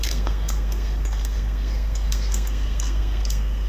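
Irregular clicking of a computer mouse and keyboard: a quick cluster of clicks at the start, then scattered single clicks, over a steady low hum.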